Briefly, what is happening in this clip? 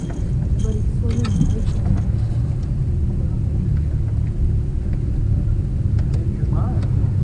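Steady low rumble of wind on the microphone, with a few brief faint sounds over it.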